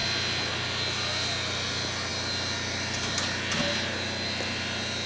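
Steam locomotive No. 464 standing at rest with steam hissing steadily. A single knock comes a little under three and a half seconds in.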